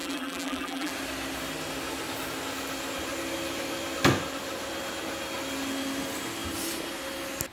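An Ecovacs Deebot Ozmo T9+ robot vacuum-mop running on a tiled floor, with a steady motor and fan hum. There is one sharp knock about halfway through, and the hum cuts off abruptly near the end.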